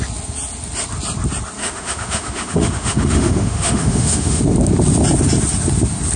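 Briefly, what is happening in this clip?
Honeybees buzzing at an opened beehive, over irregular low rumbling surges and a few knocks as the hive's wooden covers are lifted off.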